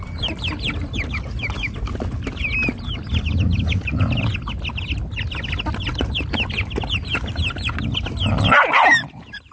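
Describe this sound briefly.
Several dogs eating together from one basin, chewing and slurping, with a few sudden loud snaps.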